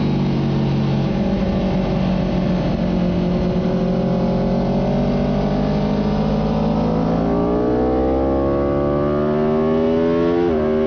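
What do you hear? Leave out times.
Aprilia RSV4 1000 RF's V4 engine at speed on a lap.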